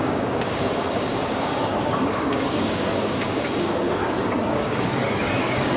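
Nakanishi E4000 motor spindle running at high speed on a Fanuc robot arm while its deburring tool works a drilled cross hole, with two loud bursts of hiss about a second and two and a half seconds in. Near the end the robot's servo motors whine, rising and falling in pitch as the arm swings the spindle away.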